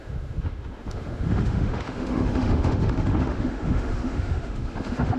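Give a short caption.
Mountain bike riding down a dirt trail: wind buffeting the microphone over a rumble of knobby tyres, with many small clicks and knocks from the bike over rough ground.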